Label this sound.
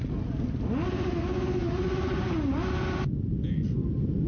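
motorcycle engines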